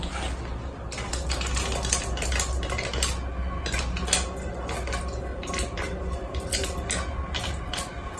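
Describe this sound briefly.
Water squirted from a squeeze bottle onto a hot non-stick frying pan, crackling with many irregular sharp ticks as it boils off around the cooked sugar.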